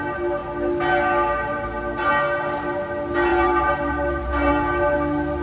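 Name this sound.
church bell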